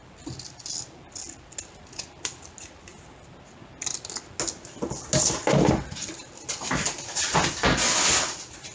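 Scissors snipping a trimmed strip of diamond-painting canvas with a few light clicks, then, from about three and a half seconds in, the cut-off strips rustling and sliding as they are gathered up off the cutting mat.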